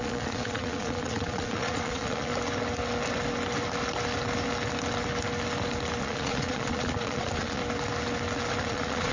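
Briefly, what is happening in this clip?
A steady low hum with a faint even background hiss and a few small scattered clicks and knocks.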